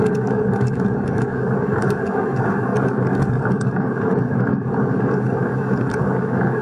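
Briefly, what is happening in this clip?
A bicycle riding at about 30 km/h: a steady hum of tyres rolling on pavement mixed with wind on the microphone.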